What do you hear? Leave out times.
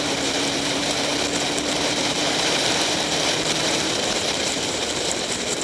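Spec Racer Ford's four-cylinder engine under hard acceleration.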